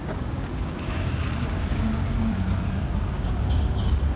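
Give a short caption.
Busy city street traffic: road vehicles, including a double-decker bus, a van and delivery motor scooters, driving past.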